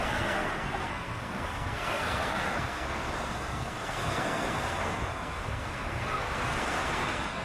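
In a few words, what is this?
waves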